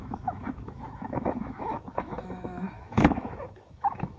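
Cardboard box being opened and handled: flaps rustling and scraping, with light taps, and one sharp, louder knock just after three seconds.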